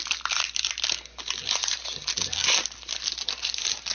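Foil wrapper of a football card pack crinkling and tearing as it is pulled open by hand, with a rapid run of sharp crackles. The crinkling stops at the very end.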